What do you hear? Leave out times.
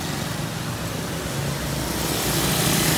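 Street traffic.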